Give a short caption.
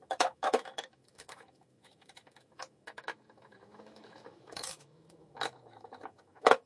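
Small metal screws and washers clicking and the plastic parts of a MicroJig GRR-RIPPER push block knocking on a workbench as a side leg is fitted and screwed on with a hand screwdriver: a string of scattered light clicks and knocks.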